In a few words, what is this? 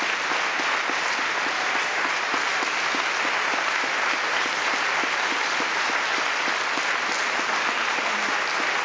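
applause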